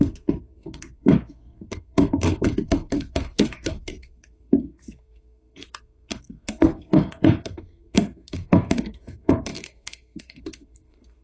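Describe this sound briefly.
Small repair tools clicking and scraping against the opened phone as its battery is tugged at.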